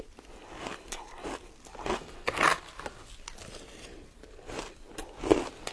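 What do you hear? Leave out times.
A person biting and chewing mouthfuls of coloured shaved ice, picked up close by a clip-on microphone: continual irregular crunching and crackling, with a few sharper crunches standing out.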